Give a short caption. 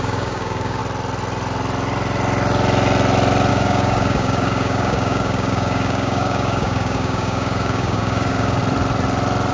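Honda small engine on a pressure washer running steadily, with the pump not pumping water.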